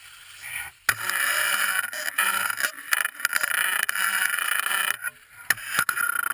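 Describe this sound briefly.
Skis running over groomed snow, with a low rumble of wind on the camera and bursts of sharp clattering knocks.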